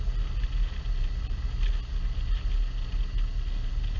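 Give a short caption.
Motorcycle under way, heard from a camera mounted on the bike: heavy wind rumble on the microphone with the engine note underneath.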